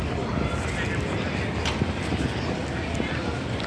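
Outdoor ambience: a steady low rumble of wind on the microphone, with faint voices of people around and a few light clicks.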